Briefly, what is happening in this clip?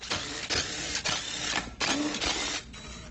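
A cordless power driver runs in several short bursts, backing bolts out of a cover on a Kawasaki jet ski engine.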